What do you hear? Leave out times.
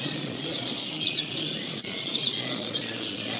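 Caged finches chirping and twittering: a steady stream of short, high chirps and brief trills, over a steady low background din.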